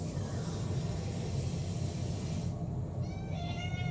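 Domestic cat giving one long, wavering meow that starts about three seconds in, begging for its dinner. Before it, a steady hiss that stops abruptly.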